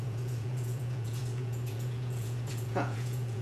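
A steady low hum runs throughout, with a short spoken "Huh?" near the end.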